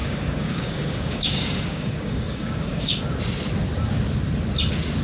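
A bird repeating a short, high chirp about every second and a half, three times, over a steady low background rumble.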